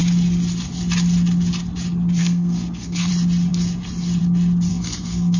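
A plastic-gloved hand rubbing mustard and seasoning into raw salmon fillets, making soft smearing and rubbing sounds. Under it runs a steady low hum that swells and fades about once a second.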